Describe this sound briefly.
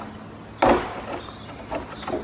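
A brown bear rhythmically pushing down on a long fallen branch with a front paw.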